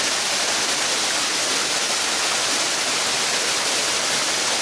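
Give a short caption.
Waterfall pouring down a rock face into a plunge pool: a steady, even rush of falling water, bright and hissy, without a break.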